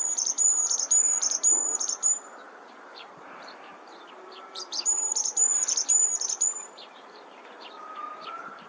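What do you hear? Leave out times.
Varied tit singing.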